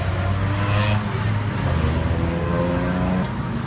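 A motor vehicle engine running close by, a steady low hum.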